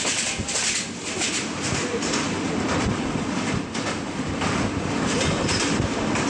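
Bangladesh Railway passenger train running along the line, heard from a carriage window: a steady rumble and rush of air with uneven clacking of wheels over the rails.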